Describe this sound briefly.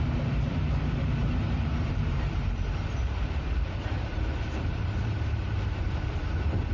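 City bus engine running, heard from inside the bus as a loud, steady low drone with road noise.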